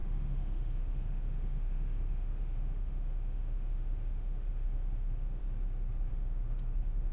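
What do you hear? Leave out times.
Semi truck's diesel engine running from inside the cab as the truck rolls slowly, a steady low drone whose pitch shifts a little with the throttle.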